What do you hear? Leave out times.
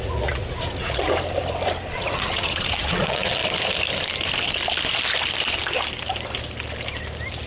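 African elephant drinking at a waterhole: water trickling and splashing as its trunk draws water and squirts it into its mouth, in short irregular splashes.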